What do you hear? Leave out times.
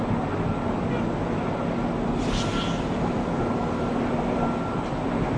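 Distant road traffic, a steady outdoor hum of vehicles heard from high above.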